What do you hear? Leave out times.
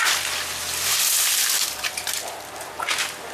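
Garden fork turning food scraps and dry leaves into a compost pile: a run of rustling, scraping strokes, about six in all.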